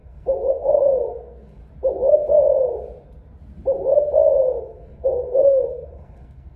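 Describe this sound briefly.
Caged spotted dove cooing over and over.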